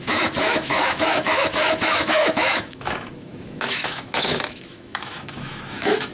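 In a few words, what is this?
hacksaw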